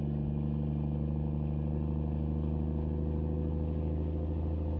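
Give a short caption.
Passenger boat's engine running under way as a steady low drone, over the rushing of the churning wake.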